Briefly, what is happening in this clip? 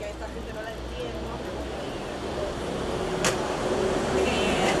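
A road vehicle passing in the street.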